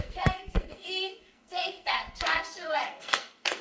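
Young girls' voices in a clapping chant, with several sharp hand claps in the first second.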